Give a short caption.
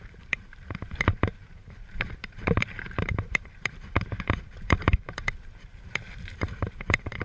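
Mountain bike rattling down a rocky trail: tyres knocking over loose stones and the bike jolting and clattering in a dense, irregular run of knocks, with a steady rolling rumble underneath.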